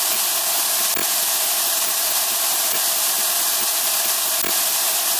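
Loud, steady static-like noise with no pitch, strongest in the upper range and thin in the bass, with two brief clicks, about a second in and about three-quarters of the way through.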